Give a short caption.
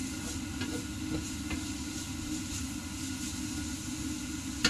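Sliced onions frying in a stainless steel wok: a steady sizzle over a constant low rumble, with a few sharp knocks of a wooden spatula against the pan.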